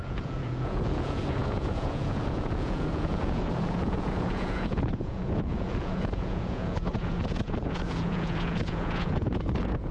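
Wind buffeting the microphone and water spray rushing off the hull of a Sea-Doo jet ski running at speed across open sea, with the engine's steady hum underneath.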